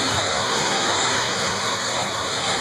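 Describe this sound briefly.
Steady rain falling on a wet concrete driveway, an even hiss with no breaks.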